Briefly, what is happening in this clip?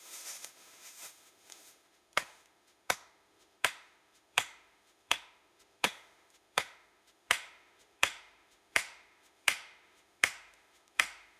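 A drive hammer pounding a thin, wood-reinforced steel tube stake into the ground.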